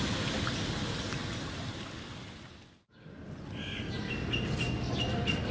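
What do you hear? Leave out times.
Pond water splashing and sloshing as a crowd of large fish churns at the surface.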